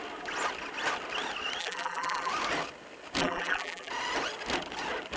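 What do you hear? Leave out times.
Onboard sound of an RC off-road car racing over a dirt track. A whine rises and falls with the throttle, over constant rattling and knocks from the bumps, loud enough to overload the microphone.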